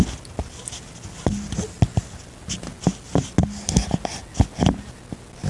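Handling noise on the recording phone: about eighteen sharp, irregular knocks and thumps as the phone is bumped and moved about.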